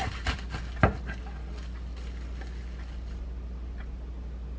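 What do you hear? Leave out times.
Kitchen handling sounds at a cutting board.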